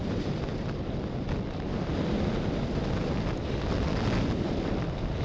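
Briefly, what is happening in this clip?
Wind rushing over the microphone of a camera carried by a skier moving downhill: a loud, steady buffeting rumble, with brief louder rasps now and then.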